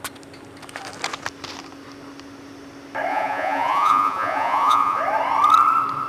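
A siren starts sounding about halfway through, a run of quick rising sweeps that level off and overlap one another. Before it there are only a few faint clicks over a steady low hum.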